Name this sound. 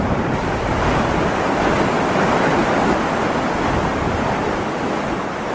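river rapids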